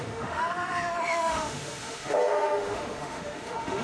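Steam train drawing into a platform: a high wavering squeal rises and falls for about a second, then about halfway through a short, loud, steady chord of several notes sounds for under a second, over the train's running noise.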